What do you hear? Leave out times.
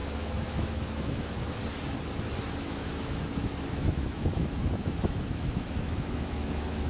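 Motorboat engine running under way, with water rushing past the hull and wind buffeting the microphone.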